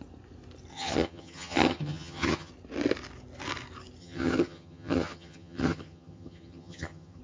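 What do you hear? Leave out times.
Crispy refrozen carbonated-ice "pillow" being bitten and chewed, giving a long run of sharp, irregular crunches.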